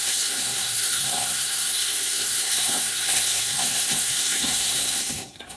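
Bathroom sink tap running, water splashing steadily into the basin, then shut off suddenly about five seconds in.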